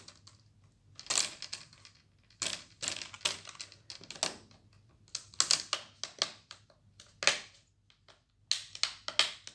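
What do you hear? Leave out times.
Plastic screen bezel of a Dell laptop being pressed back onto the display lid, its clips snapping into place in a long irregular series of sharp clicks, some coming in quick clusters.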